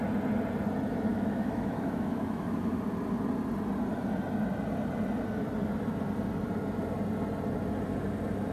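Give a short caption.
Diamond DA40 light aircraft's engine and propeller running steadily, heard from inside the cockpit during final approach.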